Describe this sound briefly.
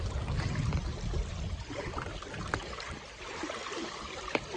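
Wind rushing over the microphone.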